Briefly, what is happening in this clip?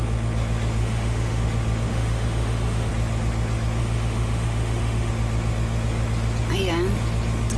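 A steady, unchanging low hum with a buzz of evenly spaced overtones over a faint hiss, like electrical or machine noise in the room or the recording.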